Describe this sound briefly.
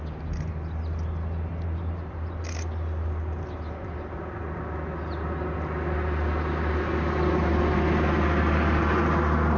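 Tobu 6050 series electric train approaching on the track.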